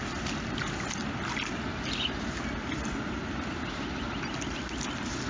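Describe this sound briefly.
Hands working through shallow muddy water and grass, giving small scattered splashes and clicks over a steady low rumble.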